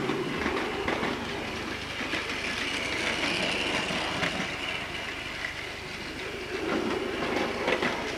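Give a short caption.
Battery-powered Plarail toy train, the Yufuin no Mori, running on plastic track: a steady whirring motor with the rattle of its wheels over the track.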